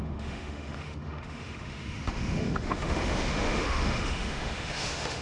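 Propain Tyee mountain bike descending a steep dirt trail: tyres rolling over the dirt, with wind rushing over the camera microphone. It gets louder from about halfway in as speed builds, with a couple of sharp clicks from the bike near the middle.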